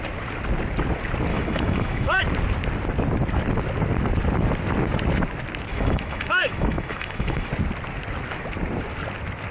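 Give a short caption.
Racing canoe being paddled.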